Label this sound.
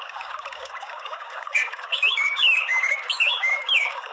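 thrush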